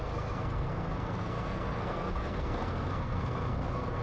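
GasGas 700's big single-cylinder thumper engine running steadily under way, with no revving.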